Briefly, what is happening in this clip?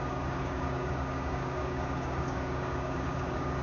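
Steady machine hum, several steady tones held over a low drone without change.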